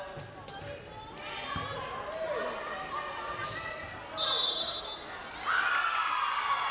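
Volleyball play in a gym hall: dull thuds of the ball amid scattered voices, a short shrill referee's whistle about four and a half seconds in, then players and crowd cheering and shouting loudly for the last two seconds as the point ends.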